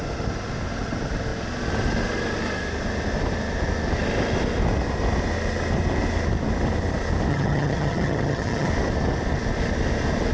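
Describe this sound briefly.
Motorcycle engine running steadily while riding over a sandy dirt track, with a dense low rumble throughout.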